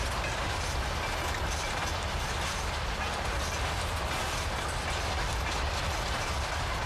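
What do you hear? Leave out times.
Freight train of covered hopper wagons rolling past, steel wheels clicking over rail joints again and again above a steady rumble.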